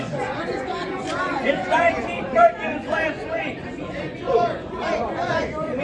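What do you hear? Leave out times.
Indistinct chatter of several people talking at once in a large hall.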